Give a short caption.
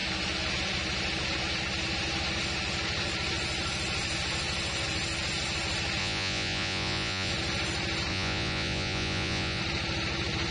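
Band sawmill running steadily as its blade cuts lengthwise through an old, stone-hard buried teak log: a constant, unbroken machine drone with a steady hum.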